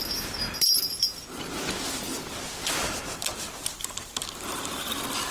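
Small metal clinks and jingling as fishing tackle is handled. A sharp click with a brief high ring comes about a second in, followed by a few faint scattered ticks.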